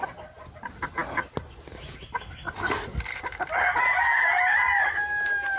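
A rooster crowing once, starting about four seconds in: a wavering opening that ends in a long held note. A few faint clicks come before it.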